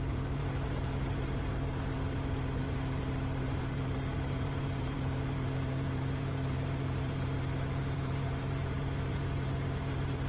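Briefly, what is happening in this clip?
RotorWay kit helicopter in flight: its piston engine and two-blade main rotor make a steady, unchanging drone with a constant hiss over it.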